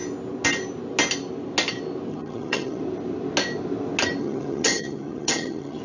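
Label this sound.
hammer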